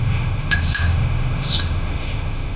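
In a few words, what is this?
spoon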